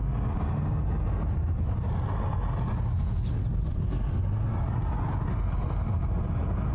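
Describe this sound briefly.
Car running, with a steady rushing noise over the engine.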